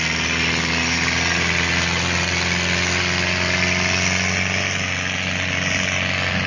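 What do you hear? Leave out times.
A competition pulling tractor's engine at full load, dragging a weight-transfer sled.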